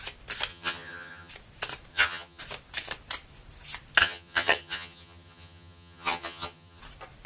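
A deck of oracle cards being shuffled by hand, a faint, irregular run of flicks and clicks as the cards slide and tap together.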